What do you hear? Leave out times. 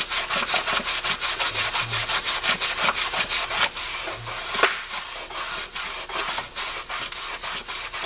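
400-grit sandpaper rubbed by hand over a corroded metal surface, in quick back-and-forth strokes with a few brief pauses, scrubbing off corrosion buildup.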